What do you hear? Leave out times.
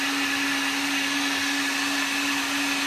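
A few knocks and clicks as the cup is handled and seated on a NutriBullet Rx blender base.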